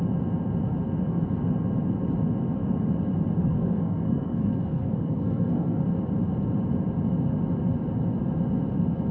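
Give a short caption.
Airbus A321 cabin noise during the climb after takeoff: the steady low roar of the jet engines and airflow, heard inside the cabin, with a few faint steady tones over it.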